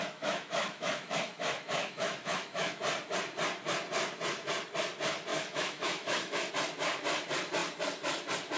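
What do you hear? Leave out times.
The 1881 Baldwin 2-8-0 Consolidation steam locomotive D&RGW No. 346 working hard under way, its exhaust chuffing in a steady, rapid beat.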